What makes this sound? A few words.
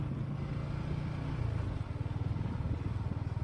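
motorcycle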